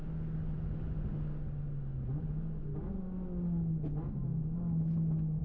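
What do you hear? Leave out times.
Toyota 4A-GE 20-valve 1.6-litre naturally aspirated inline-four, heard from inside the cabin while driven hard on track. The engine note climbs, holds and drops in pitch several times as the car accelerates, shifts and slows for corners.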